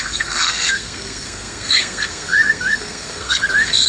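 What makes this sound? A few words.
birds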